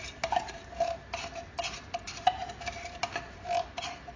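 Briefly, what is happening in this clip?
Metal spoon scraping thick condensed milk out of a tin can into a blender jar: a run of quick scrapes and clinks.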